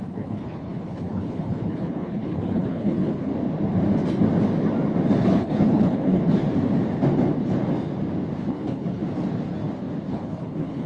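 Inside an Osaka Midosuji Line subway car under way: the steady low rumble of wheels and traction motors, with a few light clacks. It swells to its loudest around the middle and eases off toward the end.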